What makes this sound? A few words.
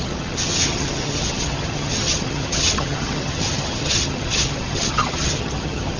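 broom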